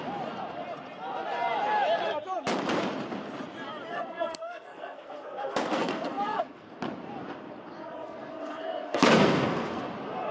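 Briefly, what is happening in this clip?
Stun grenades going off.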